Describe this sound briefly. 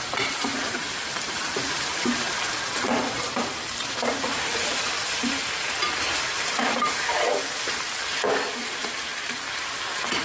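Meat and tomatoes sizzling in hot oil in a metal pot.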